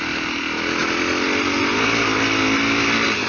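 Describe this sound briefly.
Honda CRF250L's single-cylinder four-stroke engine running under way on a dirt trail.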